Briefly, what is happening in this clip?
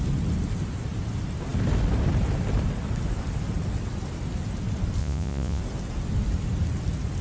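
Steady heavy rain under a thunderstorm.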